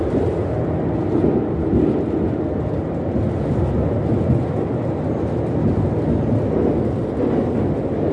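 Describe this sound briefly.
Running noise of an 81-717/714 'Nomernoy' metro car, heard from inside the car as it travels at speed: a steady rumble of wheels on rail.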